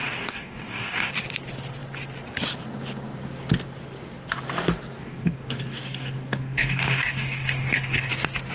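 Camera being handled and set in place: irregular clicks, knocks and short scrapes over a steady low hum.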